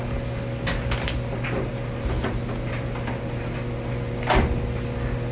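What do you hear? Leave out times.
Steady low hum of a top-load washer and dryer running.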